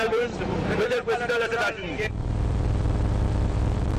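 A man speaking for about two seconds, then a loud, steady low rumble for the rest.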